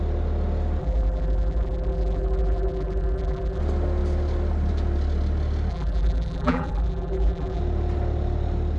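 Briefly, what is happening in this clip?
A vehicle engine running steadily.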